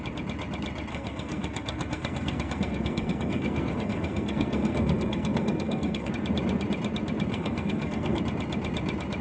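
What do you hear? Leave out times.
Fishing boat's inboard engine running steadily with a fast, even knock, over sea and wind noise.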